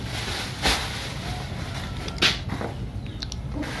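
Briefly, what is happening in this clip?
Kitchen handling noises: scattered light knocks and clatter of pots, dishes and utensils being moved.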